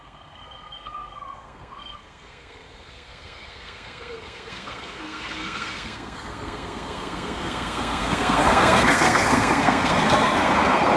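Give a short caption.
The Flying Scotsman, an LNER A3 steam locomotive, approaching and passing at speed with its train of coaches.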